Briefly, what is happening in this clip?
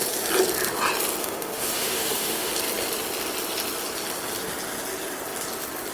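Green pea cheela sizzling in oil in a nonstick frying pan.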